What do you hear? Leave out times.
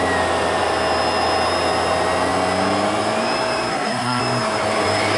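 Bissell PowerLifter Swivel Lift-Off Pet upright vacuum cleaner running on a mattress: a steady, loud motor whine and airflow roar with a constant high tone, its lower pitch shifting slightly as the machine is moved.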